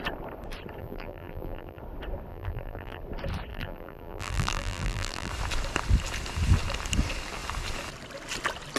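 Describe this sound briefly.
Rainwater running down a flooded, muddy hiking trail.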